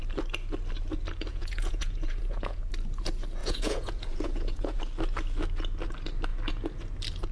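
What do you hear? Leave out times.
Close-miked chewing and biting of soy-marinated raw shrimp: a dense, irregular run of wet mouth clicks, smacks and crunches, over a steady low hum.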